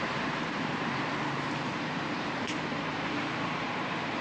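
Steady road traffic noise: cars driving past on a city street, with a faint engine hum and a single light click near the middle.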